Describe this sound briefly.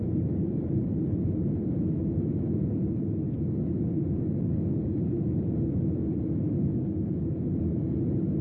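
Jet airliner cabin noise during the climb after takeoff: the engines and rushing air make a loud, steady, low noise heard from a window seat over the wing.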